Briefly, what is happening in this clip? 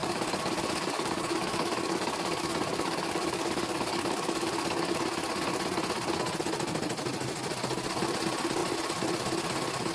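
CNY computerized embroidery machine stitching steadily, its needle running fast while the hoop carriage moves the fabric.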